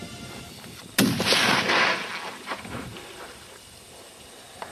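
A single rifle shot about a second in, followed by a rolling echo off the hillsides that fades away over about two seconds.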